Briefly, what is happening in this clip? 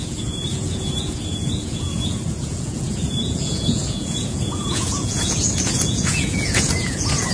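Birds calling in the background over a steady low ambient rumble.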